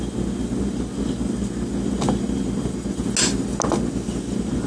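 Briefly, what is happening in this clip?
Sharp clinks of something hard knocking against a glass Pyrex baking dish: a faint one.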